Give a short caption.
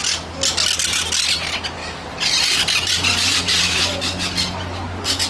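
A flock of caged parrots squawking: loud, harsh screeching calls that come in repeated bursts, often overlapping.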